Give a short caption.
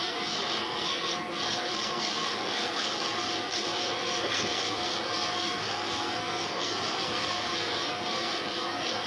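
Corded electric dog-grooming clippers running with a steady hum as they are passed through a small dog's long coat.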